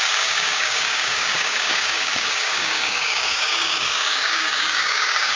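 Chunks of pork frying in hot lard and garlic in a pot, a steady sizzle.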